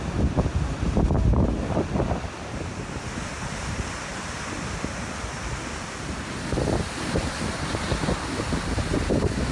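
Wind buffeting the microphone in gusts over the steady rush of Upper Yosemite Fall's water plunging over the cliff edge. Both cut off suddenly near the end.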